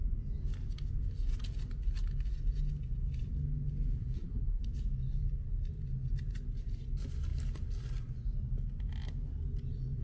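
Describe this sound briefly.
Clear plastic knife packaging crinkling and crackling as hands handle and pull at it, in scattered clusters of crackles, over a steady low rumble.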